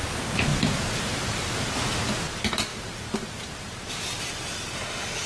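A metal knife cutting a soft cheesecake clicks and taps against a ceramic plate: two sharp taps about half a second in, another pair about two and a half seconds in and a lighter one after. Near the end there is a faint soft scraping as a wedge is slid free and lifted.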